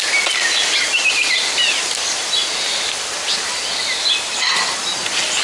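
Hands rummaging through loose potting mix in a wheelbarrow, with two louder brief rustles near the end. Small birds chirp in the background.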